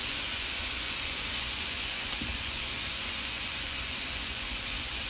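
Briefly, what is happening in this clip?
Raw ground beef sizzling steadily in a hot cast iron skillet as it starts to brown, with a couple of faint ticks.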